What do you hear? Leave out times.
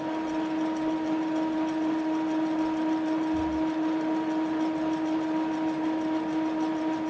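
Epson WorkForce WF-2910 inkjet printer's motor running with a steady whine during its ink-charging maintenance cycle after cartridge replacement.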